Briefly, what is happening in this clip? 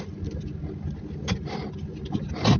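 Irregular clinks, knocks and scrapes of metal tubing and tools being handled on a workbench.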